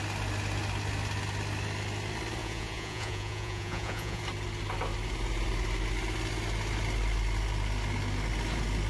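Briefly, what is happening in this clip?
Mini excavator's diesel engine running steadily as it digs.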